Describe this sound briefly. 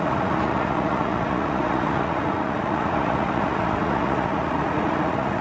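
A Mack six-cylinder diesel engine in a 1977 Mack RS600L truck, running steadily at an even speed.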